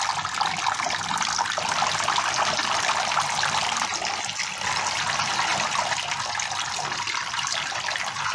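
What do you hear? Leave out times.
Small homemade tabletop waterfall running.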